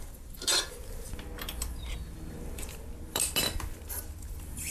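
Metal hand tools clinking against a bolt and bracket on a motorcycle while a nut is undone: a few scattered sharp metallic clinks, the two loudest close together about three and a half seconds in.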